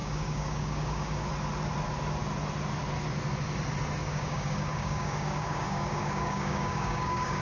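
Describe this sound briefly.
Steady hum inside a car's cabin from the running engine and its ventilation fan.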